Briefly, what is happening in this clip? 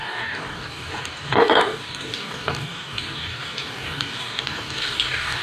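Minced garlic sizzling gently in a little hot oil in an aluminium wok.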